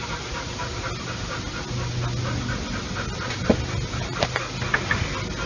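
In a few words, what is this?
dog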